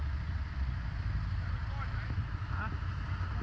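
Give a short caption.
Heavy lorry's diesel engine running close by, a steady low rumble that grows heavier for a while.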